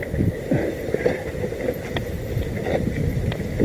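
Mountain bike riding over a rocky dirt singletrack, its tyres, chain and frame rattling and knocking over the bumps, with a heavy jolt at the start and another near the end.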